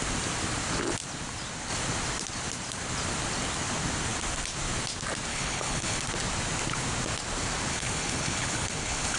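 Campfire crackling: irregular sharp pops and snaps over a steady hiss.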